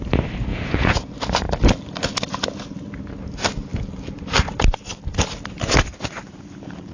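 Footsteps crunching on dry, pebbly ground close to the microphone: about eight sharp, irregular clicks and crunches over a low steady hum.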